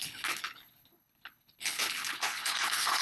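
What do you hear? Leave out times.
Thin plastic water bottle crinkling and crackling as it is handled.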